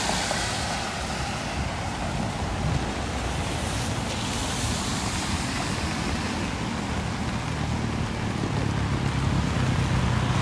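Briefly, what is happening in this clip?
Street traffic noise: a steady hiss and rumble with several vehicles passing close by.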